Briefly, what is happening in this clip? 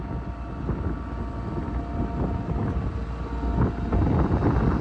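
Truck's Cummins diesel engine running and driving the Altec boom hydraulics as the lower boom is raised, with a steady hum of faint tones through it. Wind buffets the microphone.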